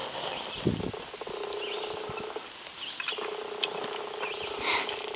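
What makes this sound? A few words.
rattlesnake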